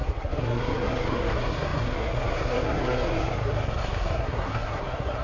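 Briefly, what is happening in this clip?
Yamaha XMAX 300 scooter's single-cylinder engine running on its stock exhaust, a steady low rumble.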